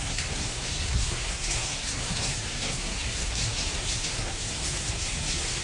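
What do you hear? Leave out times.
Heavy rain pouring steadily onto a flooded courtyard and thatched roofs, a dense hiss of drops splashing into standing water.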